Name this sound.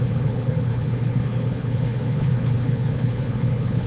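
airbrush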